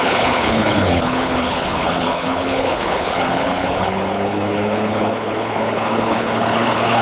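DKW Munga's two-stroke engine running under load as the vehicle drives. Its pitch shifts about a second in and then rises slowly.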